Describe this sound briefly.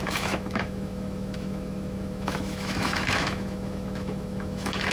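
Soft clicks and rustling from small objects being handled on a table, in three short spells, over a faint steady electrical hum.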